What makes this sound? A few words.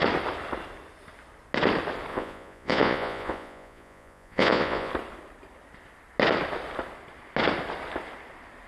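fireworks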